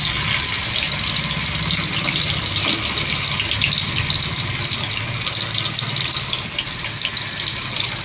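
Potato slices frying in hot oil in a pan: a steady sizzle full of small crackles.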